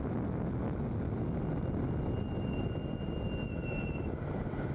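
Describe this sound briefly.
Open-cockpit track car at speed on a circuit: heavy wind rush over the cockpit mixed with the engine running, its revs rising and falling in places.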